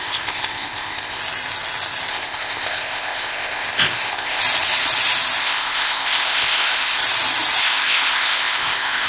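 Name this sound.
frying food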